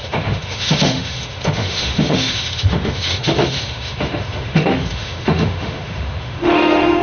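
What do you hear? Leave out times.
Cabin sound of a Kintetsu limited express train running at speed: a steady low rumble with repeated clicks of the wheels over rail joints.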